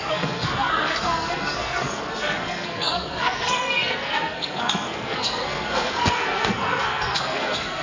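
Live game sound of high school basketball in a crowded gym: the ball bouncing on the hardwood floor in sharp knocks, over a steady din of crowd voices and shouts echoing in the hall.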